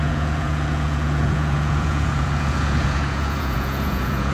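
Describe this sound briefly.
Land Rover Discovery TD5's tuned five-cylinder turbodiesel running hard and steady under load in deep mud.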